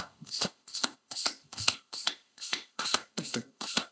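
A deck of oracle cards being shuffled overhand, hand to hand: a steady run of short, sharp swishes and slaps, about three a second.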